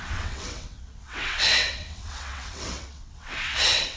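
A woman's sharp, hissing exhalations during a Pilates knee-tuck set, two of them about two seconds apart, keeping time with the reps. A brief dull thump comes just after the start.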